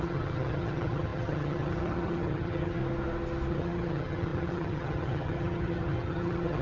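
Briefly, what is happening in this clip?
Open car ferry's diesel engines running steadily at cruising speed: a continuous low rumble with a steady hum over it.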